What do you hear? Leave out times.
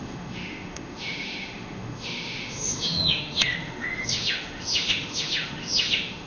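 A songbird the uploader calls a tordo singing.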